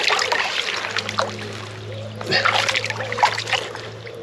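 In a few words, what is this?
water splashing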